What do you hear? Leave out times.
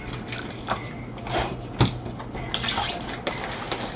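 Gloved hands handling a shrink-wrapped box of trading cards.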